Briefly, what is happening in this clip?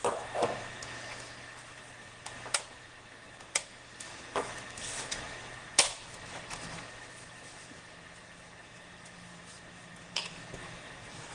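A laptop's plastic case being handled on a work mat: scattered sharp clicks and knocks of the case and its latches.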